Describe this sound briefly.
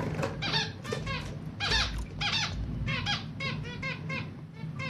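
Newly hatched zebra finch chicks begging in the nest.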